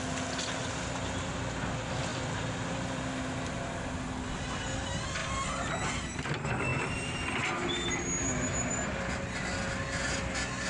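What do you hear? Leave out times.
JCB tracked excavator's diesel engine running steadily while its bucket digs into and scrapes through sand and gravel, with scattered knocks and scrapes of stones against the steel bucket.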